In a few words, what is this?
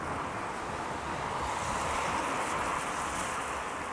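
rain street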